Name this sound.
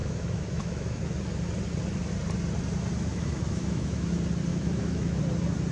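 background noise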